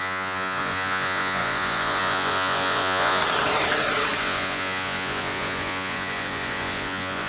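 T380 quadcopter's electric motors and propellers running, a steady whirring rush as it lifts off and hovers, with the motor pitch shifting about halfway through.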